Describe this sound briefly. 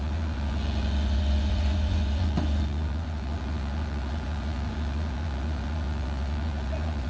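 Tata Hitachi EX110 crawler excavator's diesel engine running steadily.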